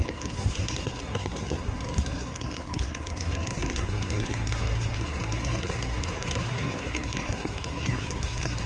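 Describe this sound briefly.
Rain falling and dripping, with many small drip ticks over a steady hiss.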